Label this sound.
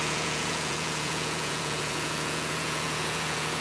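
diesel generator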